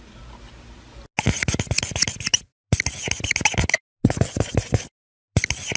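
Marker writing: quick scratchy strokes with small squeaks, in bursts broken by short silences, starting about a second in as the logo lettering is drawn. Before that, only a faint low hum.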